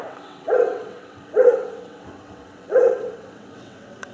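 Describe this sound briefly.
A dog barking over and over, some single barks and some quick runs of four or five.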